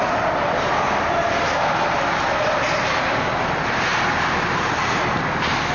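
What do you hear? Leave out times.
Sound of an ice hockey game in an indoor rink: spectators' voices and calls over a steady wash of arena noise, broken by sharp clacks and scrapes of sticks, puck and skates on the ice.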